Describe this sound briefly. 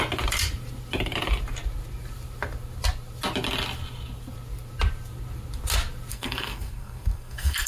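Small plastic and metal clicks and rattles as loose screws and the plastic clamshell housing of a Ryobi P737 cordless inflator are handled.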